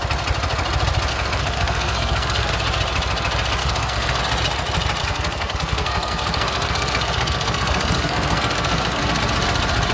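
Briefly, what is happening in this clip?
Harley-Davidson XA's air-cooled flathead opposed-twin engine idling steadily, with a fast, even firing beat.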